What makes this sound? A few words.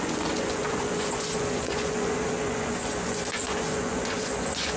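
cat toy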